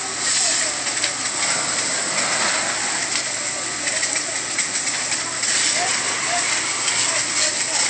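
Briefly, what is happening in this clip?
Steady hissing of a firefighting hose jet and steam as water plays onto a burning structure, with faint voices mixed in.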